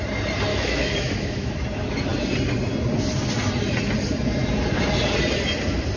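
Long freight train rolling past at track speed: a steady, loud rumble of steel wheels on rail with scattered clicks and a brief high hiss of wheel squeal about two and a half seconds in.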